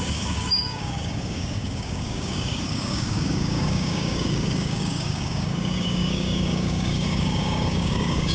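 Motorbike and scooter engines running in street traffic, heard from a moving two-wheeler: a steady low engine hum that grows louder about three seconds in.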